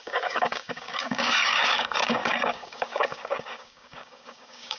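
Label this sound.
grass rustling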